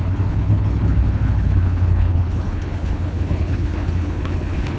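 A motor vehicle's engine runs with a low hum, strongest for the first two seconds or so, over steady street traffic noise.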